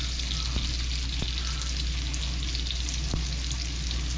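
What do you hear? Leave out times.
Flour-dredged crappie fillets sizzling in hot olive oil and butter in a pan, a steady shallow-fry sizzle with fine crackles.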